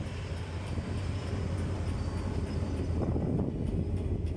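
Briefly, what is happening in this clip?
Passenger train of Russian-built coaches behind an American-built diesel locomotive passing at full speed: a steady low rumble of the train rolling by, with a few wheel clacks over the rail joints.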